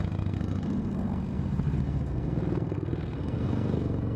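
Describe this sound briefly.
A parade of motorcycles riding past one after another, engines running loud and continuous, swelling and fading as each machine goes by. Horns toot several times.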